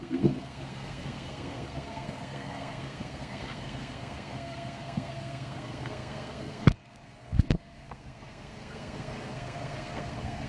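Steady low hum of a motor running in the background, with a few sharp knocks at the start and about seven seconds in, where the hum briefly drops away.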